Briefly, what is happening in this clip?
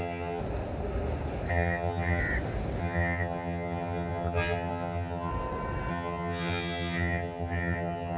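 Birds calling.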